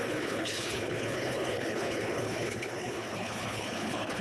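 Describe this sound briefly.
Metal clinking and clicking as the hot-bulb preheating burner under a Lanz Bulldog tractor's engine is worked by hand.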